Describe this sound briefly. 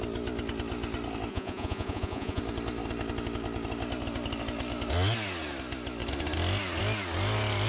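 Husqvarna Rancher 455 two-stroke chainsaw idling.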